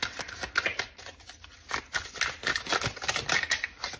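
A hand-held deck of oracle cards being shuffled and handled: a run of quick, irregular light clicks and flicks of card on card.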